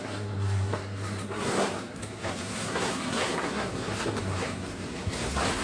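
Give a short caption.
Rustling of a black nylon Under Armour duffel bag and its plastic wrap as it is handled and opened, in uneven bursts over a faint steady hum.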